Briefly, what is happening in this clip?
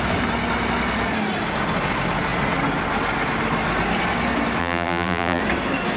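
Caterpillar 966H wheel loader's diesel engine running steadily under load as the machine drives and pushes demolition rubble.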